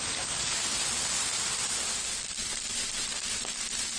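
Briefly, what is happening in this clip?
Shredded pulled pork frying in bacon grease on a hot steel flat-top griddle, its own fat rendering out: a steady sizzling hiss with scattered crackles and pops.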